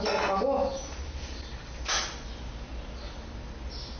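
Cookware being handled on a kitchen stove: a short creaking scrape in the first second, then one sharp clatter about two seconds in.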